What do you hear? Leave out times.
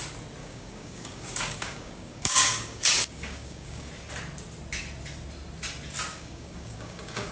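Hand pop-rivet gun squeezed as rivets go into a sliding door panel's astragal: a run of scattered clicks and sharp snaps as the rivet stems break off.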